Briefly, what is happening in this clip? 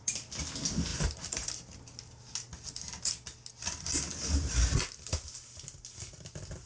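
Packing tape on a cardboard box being slit with a small blade, with scattered taps, scrapes and knocks of hands on cardboard.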